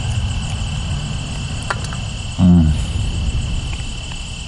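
Crickets trilling steadily in one continuous high-pitched tone. A little past halfway a person gives a short hum, with a faint click about a second before it.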